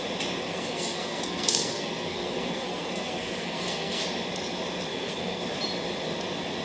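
Steady mechanical hum and hiss of shop background noise, like a fan or air-handling unit running, with a few faint light clicks as small parts are handled.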